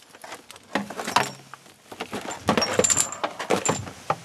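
Garden hoses being hauled out of a storage shed and dropped on the ground: rubber hose rustling and knocking, with small metallic clinks from the brass fittings. The handling is sparse at first and busier from about halfway.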